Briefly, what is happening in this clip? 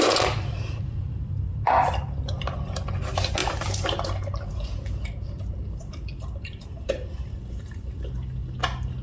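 A dog eating dry kibble from a stainless steel bowl, with scattered small clicks and clinks.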